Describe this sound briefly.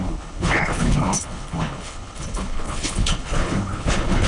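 A dog growls low in play while scuffling about on a bed, with scratchy rustling of the bedding.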